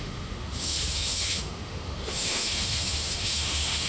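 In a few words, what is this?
pressure washer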